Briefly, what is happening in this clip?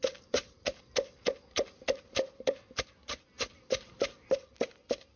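Pestle pounding chilies, garlic and salt in a mortar.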